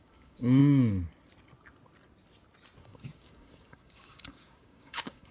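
A short appreciative 'mmm' about half a second in, then quiet chewing of a mouthful of pan-fried shad, with faint mouth noises and small clicks and one sharp click near the end.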